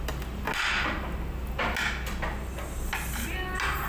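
Metal spoon scraping and clinking against a plate as rib meat is cut from the bone. There is a louder scrape about a second in, and sharp clinks near two seconds and near the end.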